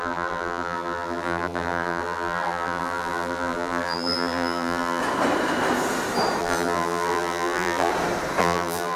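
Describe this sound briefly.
R68 subway train running into the station.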